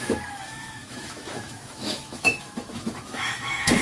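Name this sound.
chicken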